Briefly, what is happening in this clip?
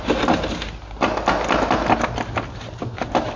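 Irregular clicks and knocks of hand tools against car parts while working in an engine bay.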